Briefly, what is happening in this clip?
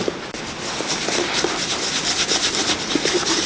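Cloth rubbed briskly back and forth over a leather shoe upper, working in cream polish, making a fast, even, scratchy rhythm of strokes.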